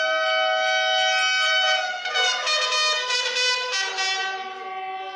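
Military bugles sounding a ceremonial call together: long held notes, quicker note changes a little past the middle, then one long lower note that fades near the end.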